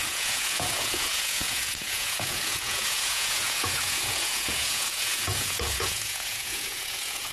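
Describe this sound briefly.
Diced onions sizzling in oil in a frying pan, stirred and pushed around with a slotted spatula, giving light scrapes and ticks.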